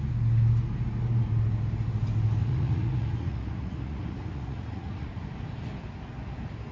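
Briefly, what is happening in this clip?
A low, engine-like hum that steps up and down in pitch.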